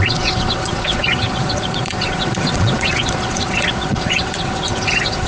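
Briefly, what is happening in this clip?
Screws being handled and driven into a drill's gear-case cover with a hand screwdriver: scattered light clicks and a few sharp ticks.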